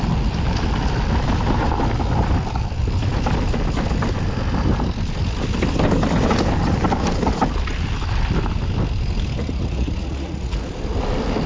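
Mountain bike ridden fast down a bike-park trail: heavy wind rumble on the helmet camera's microphone, with the rattle and knocks of the bike over rough ground.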